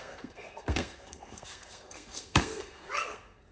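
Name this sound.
boxing gloves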